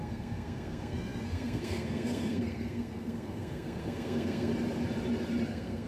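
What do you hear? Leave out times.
RegioJet express passenger coaches rolling past close by, their wheels running on the rails.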